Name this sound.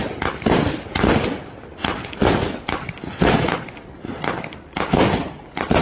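firework barrage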